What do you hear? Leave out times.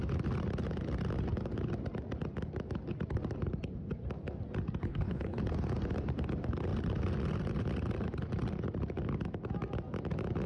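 Fireworks display going off in rapid succession: a dense run of bangs and crackles over a deep rumble.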